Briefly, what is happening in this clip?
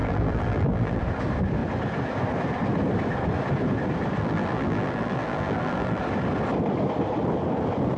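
Diesel-hauled train running at speed, heard from aboard: a steady rumble of wheels on the rails.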